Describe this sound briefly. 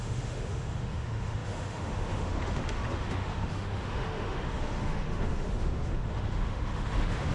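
NJ Transit Alstom PL42-AC diesel locomotive's horn.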